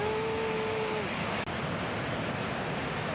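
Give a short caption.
Ocean surf breaking steadily on the shore, an even rushing wash.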